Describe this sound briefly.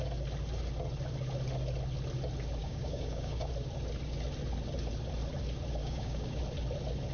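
A steady, loud low drone of a running motor, unchanging throughout.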